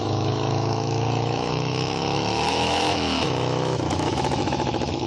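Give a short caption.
Motorcycle engine passing by.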